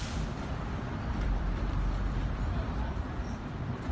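R42 subway train standing in the station, a steady low rumble, with a short hiss right at the beginning.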